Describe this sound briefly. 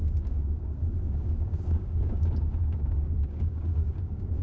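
Cabin noise of a Jaguar I-Pace electric car driving: steady low road and tyre rumble.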